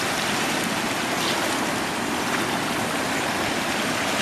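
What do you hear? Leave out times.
River in flood, its flow greatly risen, rushing in fast, churning brown rapids with a steady roar of water.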